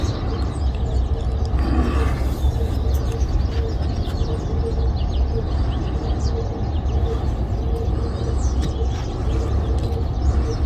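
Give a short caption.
Small birds chirping outdoors over a steady low rumble of background noise, with a faint low note repeating evenly through the first part.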